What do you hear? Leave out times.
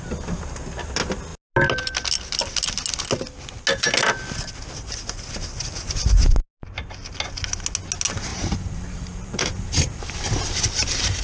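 Gear selector cable ends and linkage on a gearbox being worked by hand: scattered sharp clicks and metallic clinks.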